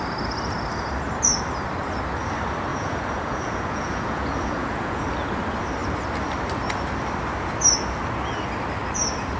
Contención Island Day 47 outer northwest - Walking to the sounds of Contención Island Day 47 Saturday February 20th
The Drive Westfield Drive Parker Avenue Brackenfield Road Thornfield Road Northfield Road Salters Road Yetlington Drive
Three dog-walkers
and a walking jogger
A blackbird picks over leaves
underneath the bushes
behind me
a dunnock sings